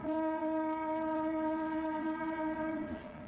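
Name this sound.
train horn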